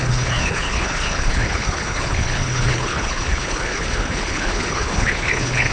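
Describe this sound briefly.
Forest ambience: a steady wash of noise with scattered high chirps from birds.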